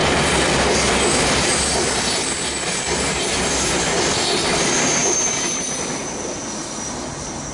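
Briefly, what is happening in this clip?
A V/Line VLocity diesel railcar set passes close by.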